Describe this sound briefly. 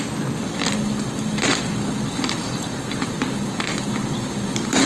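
Dry crunching as a hard grey-white piece of koksol is bitten and chewed.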